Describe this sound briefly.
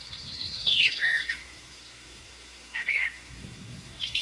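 Brown thrasher singing: a long string of short, varied, whistled and chirping phrases, each separated by brief pauses.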